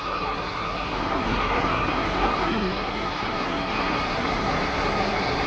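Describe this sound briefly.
A pair of coupled GWR Class 150 Sprinter diesel multiple units pulling out and running past.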